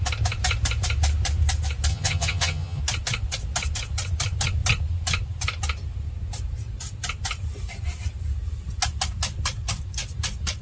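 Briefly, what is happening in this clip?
Hake brush stippling dark paint onto watercolour paper.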